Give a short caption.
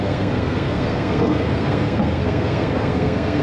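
Caterpillar D6 bulldozer's diesel engine running steadily as the machine crawls along on its steel tracks, with clanking and short squeaks from the track links.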